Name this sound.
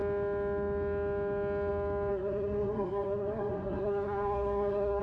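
ship horn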